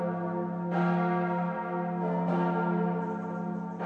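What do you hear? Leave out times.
Church bells of the reformed town church's 1904 Rüetschi peal, large bells tuned to an F-major chord (F° A° c' f'), swinging and ringing together.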